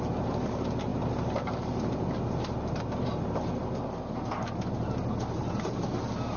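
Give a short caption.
A fishing boat's engine runs steadily, with scattered knocks and clatter as crab pots and crabs are handled on a metal sorting table.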